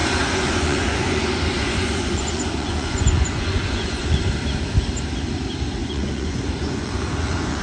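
Distant Embraer Phenom 300 business jet on the runway, its twin turbofans running at low power with a steady rushing noise that slowly fades, with low rumbles of wind on the microphone.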